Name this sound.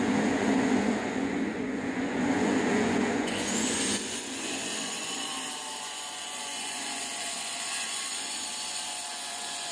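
angle grinder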